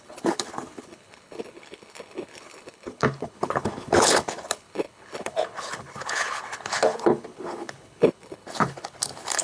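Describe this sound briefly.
Hands handling a plastic Thomas the Tank Engine snack box, with irregular plastic clicks and knocks, and cellophane snack wrappers crinkling, in stop-start bursts with a few short pauses.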